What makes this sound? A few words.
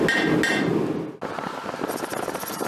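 hammer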